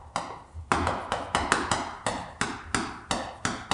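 Chalk tapping on a chalkboard as characters are written stroke by stroke: a quick, uneven run of sharp taps, about three or four a second.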